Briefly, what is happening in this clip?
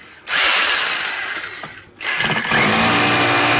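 Bosch GBH 4-32 DFR rotary hammer drilling into a concrete block.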